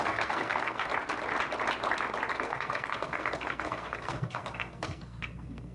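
Audience applauding in a small room. The applause is loudest at the start and dies away over about five seconds, ending in a few scattered claps.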